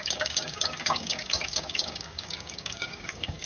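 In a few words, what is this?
frying oil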